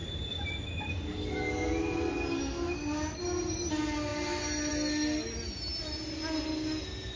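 Amtrak Superliner passenger cars rolling slowly past, their steel wheels squealing in several high, wavering tones over a low rumble as the train slows into the station.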